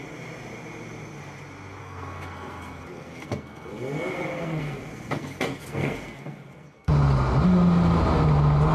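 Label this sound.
car engine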